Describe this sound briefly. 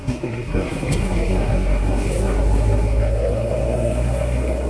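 Minibus engine and road rumble heard from inside the passenger cabin as the van drives.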